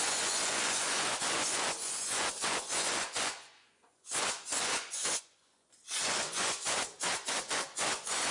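Compressed-air blow gun blowing debris out from around the ignition coils on the engine: one long hiss of air for about two seconds, then many short quick blasts with a couple of brief pauses.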